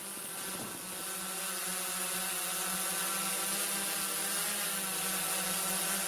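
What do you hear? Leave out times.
Multicopter drone's electric motors and propellers heard through its own onboard camera. There is a rushing noise as it comes down.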